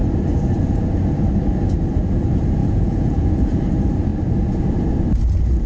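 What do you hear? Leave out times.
Airliner cabin noise during landing.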